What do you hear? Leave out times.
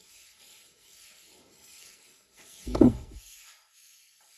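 Whiteboard eraser wiping marker writing off a whiteboard in quick, repeated rubbing strokes.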